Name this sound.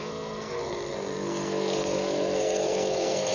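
knapsack sprayer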